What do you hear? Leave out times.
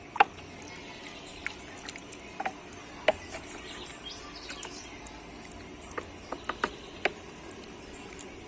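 Chicken stew simmering in a pot over a wood fire: a steady hiss with scattered, irregular sharp pops of bubbles breaking.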